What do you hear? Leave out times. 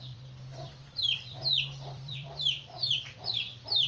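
Guinea pigs chewing fresh grass: a rapid run of small crunches, over many short, high chirps that fall in pitch.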